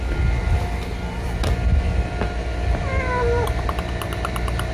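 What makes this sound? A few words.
cat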